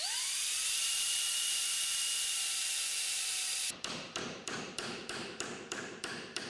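Cordless drill spinning up with a quickly rising whine and running steadily for about four seconds as it drills into the wood. Then a claw hammer taps a small nail into the plywood, about four quick strikes a second.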